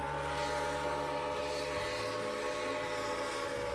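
Steam locomotive whistle blowing one long, steady blast of several notes sounding together, over the rumble of the moving train.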